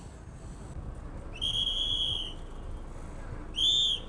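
A bus conductor's whistle blown twice, one long blast and then a short one near the end, the usual signal to the driver of a private bus moving around a stand. Low street noise runs underneath.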